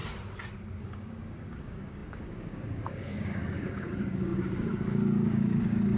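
A motor vehicle's engine running and growing steadily louder through the second half as it comes close along the road.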